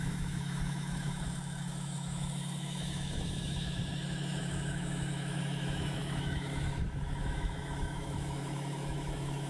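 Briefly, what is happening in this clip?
Radio-controlled 1:6 scale T-34 model tank running with a steady, engine-like hum.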